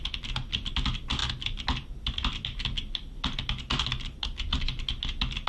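Typing on a computer keyboard: quick, uneven key clicks with a short pause about one and a half seconds in and a few louder strokes.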